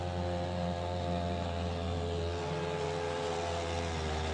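Homemade outboard motor built from a Stihl two-stroke chainsaw engine, running steadily under load as it drives the boat's propeller. Its pitch sags a little in the second half.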